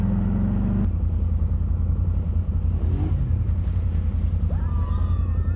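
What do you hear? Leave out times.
Engine of a tracked off-road vehicle running steadily under way through deep snow.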